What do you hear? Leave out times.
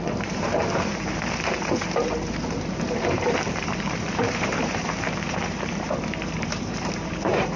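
JCB backhoe loader digging in stony soil: its diesel engine running steadily under many sharp knocks and a constant crackle of rocks and earth scraped by the bucket and tumbling down.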